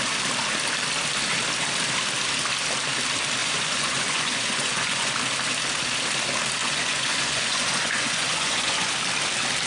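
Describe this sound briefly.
The Blue River, a mountain river, rushing over rocks in white water.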